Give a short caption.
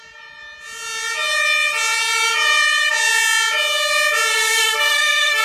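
German fire engine's two-tone siren (Martinshorn), alternating between two pitches.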